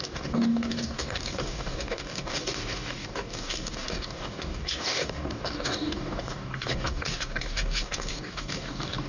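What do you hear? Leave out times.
Close-miked eating sounds: wet chewing and lip-smacking on saucy chicken, a stream of irregular sticky clicks and smacks.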